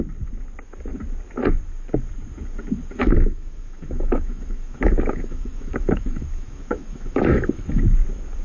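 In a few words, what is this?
water lapping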